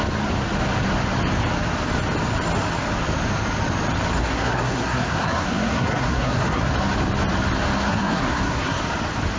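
Boat engine running steadily while under way, a loud continuous drone with a faint high whine that wavers in pitch.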